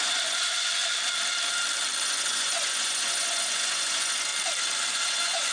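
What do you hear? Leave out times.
Electric-motor horizontal band sawmill cutting through a fresh linden log: a steady whine from the running blade over a dense hiss of the cut and flying sawdust.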